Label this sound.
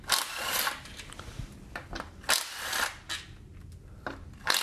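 power tool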